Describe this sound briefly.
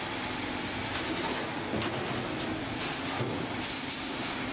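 Apple processing machine running: a loud, steady mechanical din with a low hum and irregular knocks and clatters.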